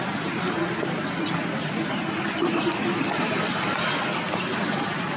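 Puppies' paws padding and rustling through grass, a few faint short ticks over a steady outdoor background hiss.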